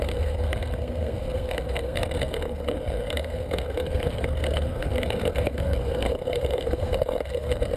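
Mountain bike rolling fast down a gravel dirt track: wind buffeting the handlebar-mounted action camera's microphone with a steady rush and rumble, over the crunch of tyres on loose stones and many small clicks and rattles from the bike.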